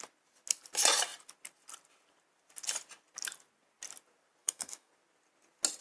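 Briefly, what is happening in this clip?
Fork and spoon clinking and scraping against ceramic plates and a small bowl during eating, in short irregular clinks, with chewing in between.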